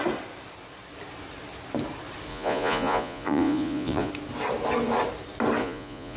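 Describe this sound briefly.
A wooden spatula stirs and scrapes blended seasoning paste around a coated wok in hot oil, over a faint sizzle.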